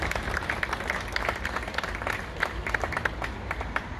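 Audience applauding: many quick, overlapping hand claps.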